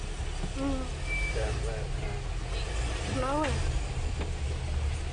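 Low, steady engine and road rumble heard inside a moving car's cabin, with brief bits of a voice about half a second in and again around three seconds in.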